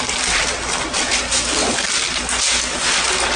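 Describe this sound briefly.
Thin Bible pages being leafed through and handled close to a clip-on microphone: repeated paper rustles and flips.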